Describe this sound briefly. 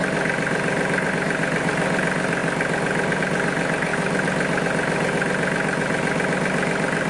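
Kubota KL30 tractor's diesel engine running steadily.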